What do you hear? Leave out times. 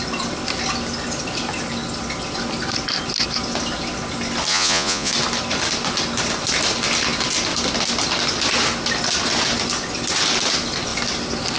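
Dry dyed rice and other dry filler rustling and pattering as it is scooped by hand with a small metal cup inside plastic zip-top bags, with crinkling plastic and small clicks, in irregular bursts.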